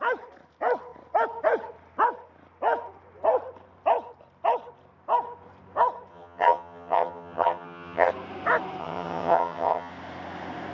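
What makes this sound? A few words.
dog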